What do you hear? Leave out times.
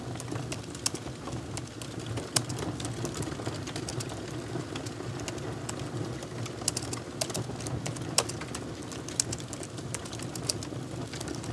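Typing on a laptop keyboard: soft, irregular key clicks, over a steady low hum underneath.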